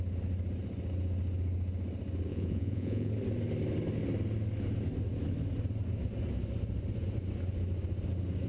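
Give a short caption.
Single-cylinder dual-sport motorcycle engine running steadily while riding, heard from the bike itself.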